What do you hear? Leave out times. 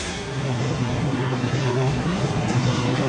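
R142 subway train pulling out past the platform: wheels clacking a few times on the rails under a steady running hum.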